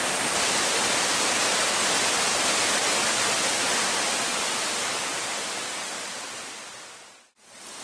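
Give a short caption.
Steady rush of a mountain river and small waterfalls in a rock gorge, a dense even sound with no separate splashes.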